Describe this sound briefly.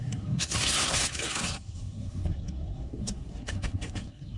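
Handling of adhesive bandages and gauze: faint rustling.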